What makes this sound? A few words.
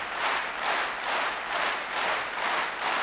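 crowd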